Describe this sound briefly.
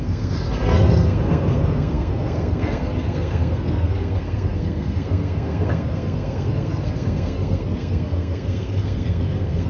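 Norfolk Southern intermodal freight train's empty well cars rolling past close by, a steady rumble of steel wheels on rail.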